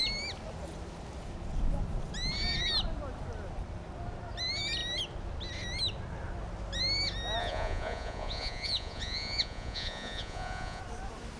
Strzeszyn district, Strzeszynskie lake - Eurasian coot chicks
desperate calls of three Eurasian coot chicks. The parents took off towards towards the middle of the lake, leaving the chicks in the rushes. They were undecided whether they should follow the parents which were already about 250m away. I captured the exact moment when the chicks decided to leave the safety of the rushes and swim alone in the open lake after the parents. Also shouts of teenagers of the roof, boys throwing girls into the lake and competing in swimming. (sony d50)